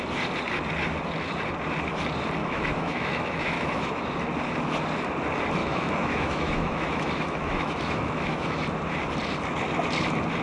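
Steady noise of small waves lapping in shallow water, mixed with light wind on the microphone.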